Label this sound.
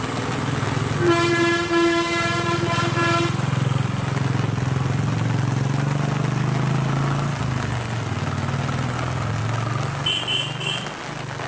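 bus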